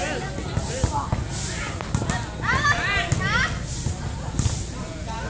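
Outdoor volleyball game: young players and onlookers calling and shouting, with a burst of high shouts about halfway through and a couple of sharp smacks of the ball being hit.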